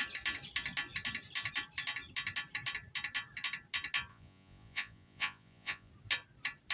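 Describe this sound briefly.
Small plastic toy tractor's pull-back gear motor ratcheting as it is pushed along the floor by hand.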